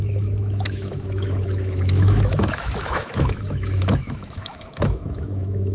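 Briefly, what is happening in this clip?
Bow-mounted electric trolling motor running with a steady low hum, over which come scattered sharp clicks and knocks of the boat and gear.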